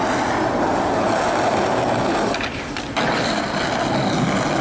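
Skateboard wheels rolling on concrete: a steady rolling noise that drops away briefly about two and a half seconds in, then picks up again.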